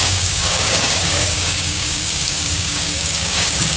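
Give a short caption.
Chopped onions and green chillies frying in oil in a pan, a steady sizzle.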